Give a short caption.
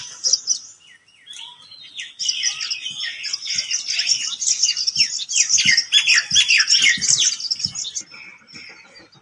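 Birds chirping.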